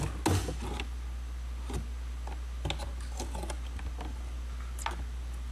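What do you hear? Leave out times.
Hard plastic clicks as the bottom cover of a Panasonic Toughbook CF-30 is pried up with a flathead screwdriver.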